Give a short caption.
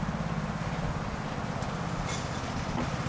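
Small engine of a miniature railway locomotive running steadily with a fast, even chug, during fly-shunting.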